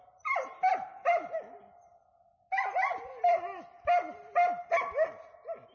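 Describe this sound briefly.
Hunting dogs barking at a sable treed at the top of a tree.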